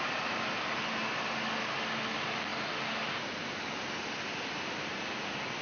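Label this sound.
drilling machine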